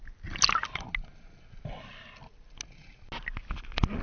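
Water splashing and gurgling around the camera as it goes from the surface to underwater, with a scatter of sharp clicks.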